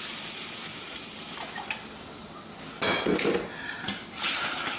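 Milk poured into a hot flour-and-oil roux in a stainless steel saucepan, with a faint hiss. About three seconds in, a wire whisk starts stirring, clinking and scraping against the pan.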